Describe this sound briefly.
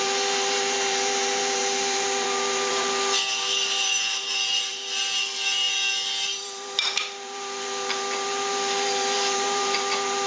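Combination woodworking machine (jointer with a saw table) running with a steady motor whine.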